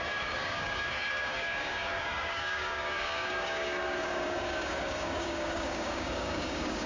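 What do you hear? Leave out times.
Boeing 757 jet engines at high power as the airliner rolls along the runway: a loud roar with whine tones that slowly fall in pitch.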